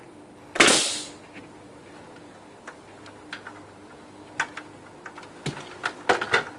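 Pneumatic nail gun firing once, a sharp bang with a short hiss of air, about half a second in. It is followed by scattered light knocks and clicks over the last few seconds.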